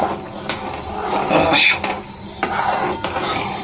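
Steel spoon stirring thick tamarind-and-sugar chutney in a kadhai, scraping and clicking against the pan as the sugar dissolves, with the loudest scrape a little before halfway.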